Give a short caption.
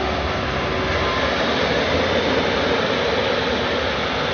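Steady rushing hum of a Swegon GOLD heat-recovery ventilator running with its access doors open, its fans moving air, with faint steady tones over the noise.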